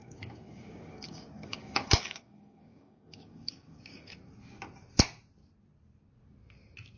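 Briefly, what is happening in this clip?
Plastic LEGO pieces being handled: scattered sharp clicks and taps as bricks and plates are pressed together and set down on a wooden table.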